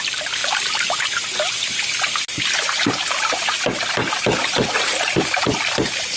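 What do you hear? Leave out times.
Water running from an outdoor brass tap and splashing over a raw plucked duck as it is rinsed and rubbed by hand.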